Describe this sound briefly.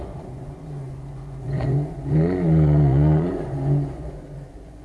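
SUV engine revving hard under load in three rising and falling surges while towing a stuck off-roader out of deep mud on a tow strap.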